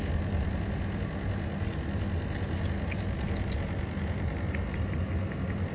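A steady, low mechanical hum like a motor or engine running, with a few faint short high chirps in the middle.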